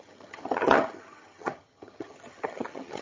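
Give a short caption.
Cardboard boxes being handled.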